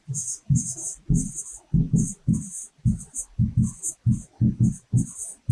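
Handwriting strokes from a pen or marker: a quick run of short scratches with soft knocks, about two to three strokes a second.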